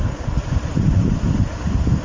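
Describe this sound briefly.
Low, uneven rumble of background noise with no speech.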